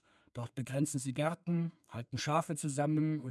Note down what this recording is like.
Produktion: Deutschlandradio Kultur/Norddeutscher Rundfunk 2009